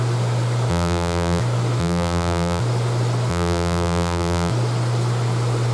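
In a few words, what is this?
aquarium pump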